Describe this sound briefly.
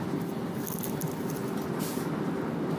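Moving passenger train heard from inside the carriage: a steady running noise of wheels on the rails with a constant low hum, and scattered light clicks and rattles.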